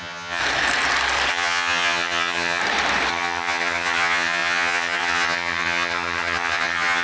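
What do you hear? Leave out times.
HO scale model train cars rolling along the track: a steady rushing clatter of metal wheels on rails with rapid fine clicks.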